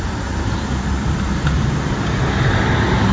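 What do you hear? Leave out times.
Road traffic going by: a steady low rumble that swells several times as vehicles pass.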